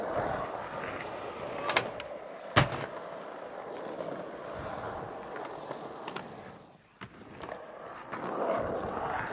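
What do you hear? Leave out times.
Skateboard wheels rolling over a concrete skatepark surface, the rolling noise rising and fading in long stretches. It is broken about half a dozen times by sharp clacks of the board hitting the ground or a ramp.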